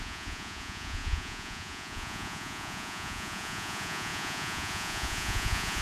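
A steady rushing hiss that slowly grows louder and then cuts off suddenly near the end, over irregular low rumbling thumps.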